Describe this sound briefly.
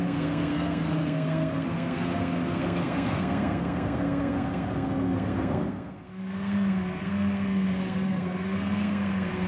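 John Deere 9900 self-propelled forage harvester, with its 956 hp engine and cutterhead running under load while chopping hay: a loud, steady drone with a humming tone that wavers slightly in pitch.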